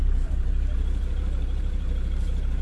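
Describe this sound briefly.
Land Rover Discovery Td5's five-cylinder turbodiesel running at low revs, heard from inside the cab as a heavy, steady low rumble.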